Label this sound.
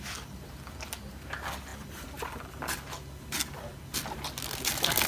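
rustling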